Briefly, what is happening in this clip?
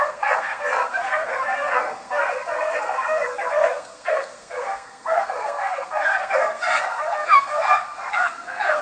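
A pack of gundogs barking continuously, many short barks from several dogs overlapping, with a few brief lulls.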